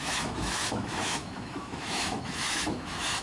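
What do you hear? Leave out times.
Narrow-gauge Hunslet 0-4-2T steam locomotive moving slowly.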